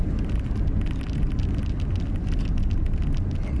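Cabin noise of a car driving slowly: a steady low rumble of engine and tyres on the road.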